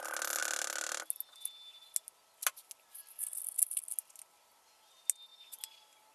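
A frog's pulsed croaking call, about a second long, shortly after the start. Faint scattered clicks and crackles follow, from the plastic cup and wrapping being handled.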